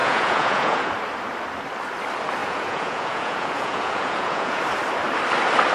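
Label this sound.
sea waves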